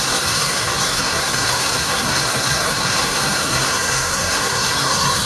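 KitchenAid Commercial stand mixer running at medium speed, its whisk beating egg whites to a froth in the stainless steel bowl: a steady motor hum.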